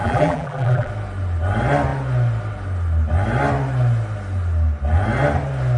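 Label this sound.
car exhaust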